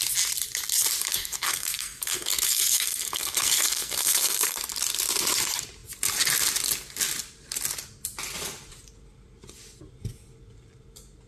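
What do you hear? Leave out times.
Foil wrapper of a Pokémon trading card booster pack being opened by hand.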